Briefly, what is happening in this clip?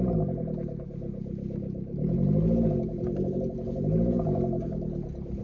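Supercharged Suzuki Jimny engine heard from inside the cabin while driving off-road, the revs rising and falling several times over a steady drone.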